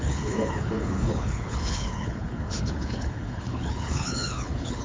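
An animal calling several times: short high-pitched calls, each rising and then falling in pitch.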